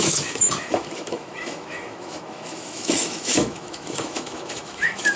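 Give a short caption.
Cardboard and plastic toy packaging being handled and pulled open, in irregular crinkling, scraping rustles.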